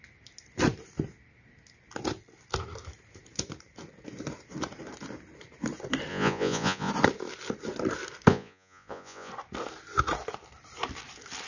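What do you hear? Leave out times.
A white cardboard mailer box being opened by hand: a run of sharp clicks and scrapes as the tuck flap is worked loose and the lid lifted.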